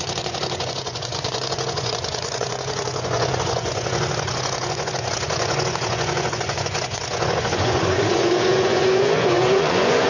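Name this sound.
drag car engine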